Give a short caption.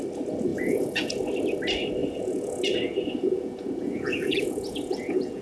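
Wild birds chirping.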